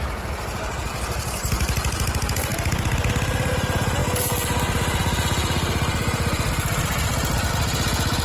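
Tractor engine running steadily with an even, fast pulse, growing louder about a second in.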